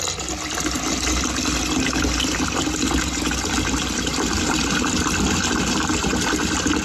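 Tap water gushing in a steady stream into a bowl of uncooked long-grain rice, filling it to wash and soak the rice. The flow cuts off suddenly near the end.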